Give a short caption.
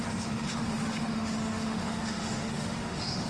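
Steady outdoor background rumble.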